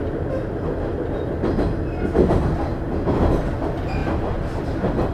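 Running noise of a JR East KiHa 110-series diesel railcar with its DMF14HZA engine, heard inside the passenger cabin while under way: a steady low rumble with occasional louder clatter from the wheels on the track.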